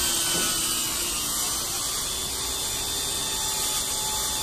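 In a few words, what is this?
circular saw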